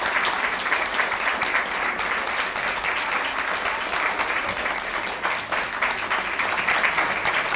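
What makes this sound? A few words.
audience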